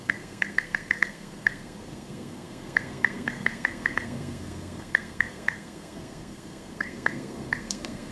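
Key-press sounds of the Samsung Galaxy S3's on-screen keyboard as an email address and password are typed. Short, high, pitched ticks come in quick runs of a few at a time, with short pauses between the runs.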